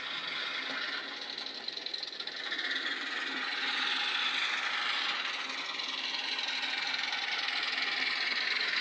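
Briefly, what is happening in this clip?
Sound from the speaker of an OO-gauge Ruston & Hornsby 88DS model shunter: an ESU LokSound decoder playing a German Kö I diesel sound file, a rough, mechanical small diesel engine running.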